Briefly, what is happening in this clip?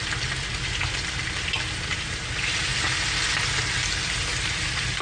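Seasoned chicken thighs frying in hot grapeseed oil in a skillet, a steady sizzle, with a few light clicks of metal tongs against the pan as pieces are laid in.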